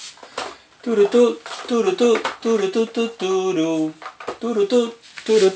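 A man's voice humming a short wordless tune in a string of held notes that step up and down, starting a little over half a second in, with a few faint handling clicks before it.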